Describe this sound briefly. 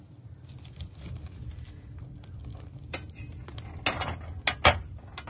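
Kitchenware being handled during cooking: a few sharp clinks and knocks of dishes and utensils.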